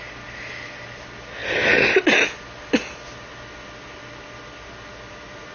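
A sleeping man making a throaty noise: a breathy rush about one and a half seconds in that peaks in a sharp burst, then a second short burst about half a second later.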